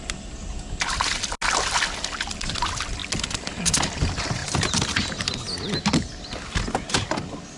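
Water sloshing against a kayak hull, with irregular knocks and clicks from handling gear on board.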